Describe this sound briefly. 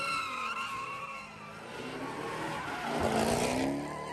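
Cars drifting in tight donuts: engines revving up and down again and again, with tyres squealing on the asphalt.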